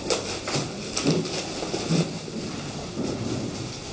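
Press camera shutters clicking at irregular moments, several in the first half, over the low murmur of a crowded room.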